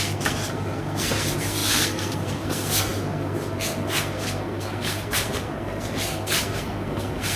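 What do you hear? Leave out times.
Soft, brief rubbing and brushing noises, about a dozen at irregular intervals, over a low steady hum.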